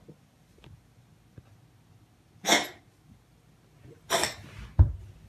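A fluffy brown tabby cat coughing in short dry bursts, three times a second or two apart; the owner wonders whether the cold hallway brought it on. A sharp low thump comes about four and a half seconds in.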